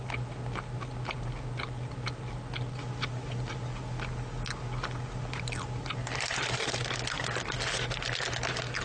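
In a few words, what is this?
chewing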